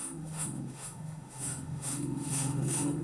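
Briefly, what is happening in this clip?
A person chewing a mouthful of sliced bread and lettuce.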